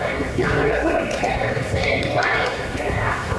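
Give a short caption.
Hoofbeats of a horse trotting on soft dirt arena footing.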